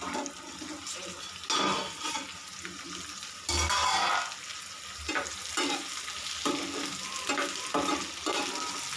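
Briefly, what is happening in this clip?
Onion, capsicum and tomato frying in a non-stick pan on a gas stove: a steady sizzle with many scattered clinks and knocks of metal utensils and a steel lid against the pan.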